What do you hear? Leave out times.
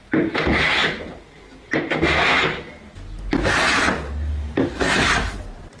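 A small wooden hand plane taking four long strokes across wood, each shaving swishing off.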